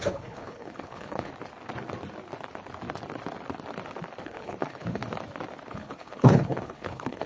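Rain falling and pattering steadily on surfaces, with sharp knocks and heavy thuds of belongings being loaded into a pickup truck's bed; the loudest thud comes about six seconds in, with another a second later.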